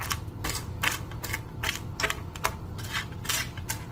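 Metal spoon patting and scraping a sticky cornflake mixture flat on a metal sheet pan: faint, short repeated strokes, about two to three a second.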